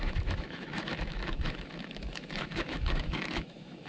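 Clear plastic zip-top bag crinkling and rustling in irregular crackles as it is squeezed and kneaded by hand to mix raw eggs, peppers, onions and cheese inside. The crackling stops a little before the end.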